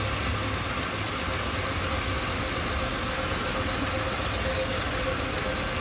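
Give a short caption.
Dry carpet cleaning machine's electric motor running steadily as its brush head works across the carpet, an even hum.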